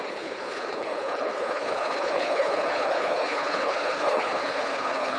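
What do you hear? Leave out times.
Sport motorcycle engine running hard at speed, heard from a camera on the bike under heavy wind rush.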